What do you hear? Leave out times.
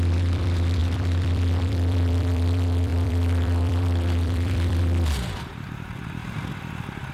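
Petrol plate compactor running at full throttle, its engine and vibrating plate giving a loud, steady hum as it compacts loose backfilled soil.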